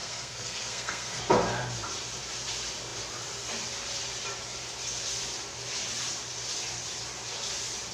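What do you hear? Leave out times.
Tap water running steadily into a stainless-steel sink while a pan is washed, with a few knocks of the pan against the sink.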